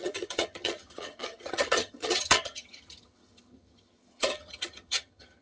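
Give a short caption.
The glued spider (cloth suspension) of an 18-inch loudspeaker being pulled and cut away from the cone and frame.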